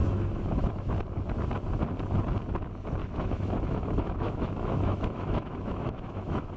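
Pilot boat's engine droning steadily in the wheelhouse. About half a second in it gives way to wind buffeting the microphone and water rushing from the hull's wash as the boat runs at speed.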